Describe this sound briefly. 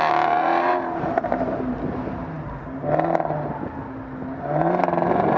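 FPV Boss 335 GT's supercharged 5.0-litre V8 driven hard on a motorkhana course. There are about seven bursts of full throttle, each with the revs climbing, and between them the engine drops back to lower revs as the car brakes and turns.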